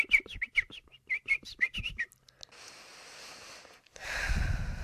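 A person imitating bird chirps with the mouth: a quick string of about a dozen short, high chirps over two seconds. A soft, steady hiss of breath follows, then a louder breathy rush of air about three and a half seconds in.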